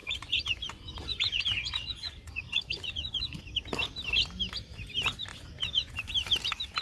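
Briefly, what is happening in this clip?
A brood of young chicks peeping continuously, a busy chorus of short, high peeps with a few sharp clicks among them.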